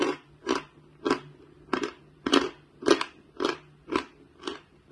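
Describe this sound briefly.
A mouthful of dry chalk being chewed.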